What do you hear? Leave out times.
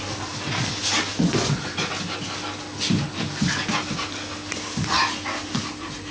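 A Siberian husky and a husky puppy play-wrestling: panting, with irregular short scuffles and rustles.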